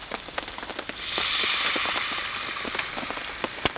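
Sake poured into a hot iron frying pan with a venison steak and mushrooms hits the metal and sizzles loudly about a second in, fading over the next two seconds as the sauce begins. Raindrops tick sharply throughout.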